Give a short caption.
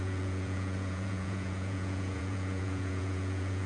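Cabin drone of a de Havilland Canada DHC-6 Twin Otter in flight.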